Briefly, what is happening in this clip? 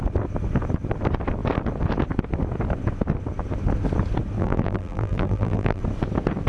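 Heavy wind buffeting the microphone in the open cabin of a convertible on the move, steady throughout, with the car's twin-turbo 363 V8 and road noise running underneath.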